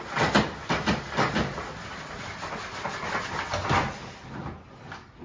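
Dirt and play sand pouring and sliding out of a plastic bucket tipped into a glass terrarium. Repeated knocks and scrapes come from the bucket as the clinging dirt is worked loose.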